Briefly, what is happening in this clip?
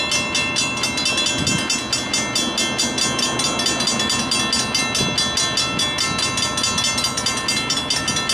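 Railroad grade-crossing warning bell ringing in fast, even strokes, the signal that a train is approaching and the crossing is active.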